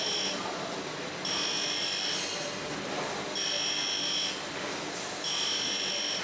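Bench grinder wheel grinding metal: a steady rough grinding noise, with a high-pitched screech that comes on for about a second each time the metal bites the wheel and drops away in between, about every two seconds.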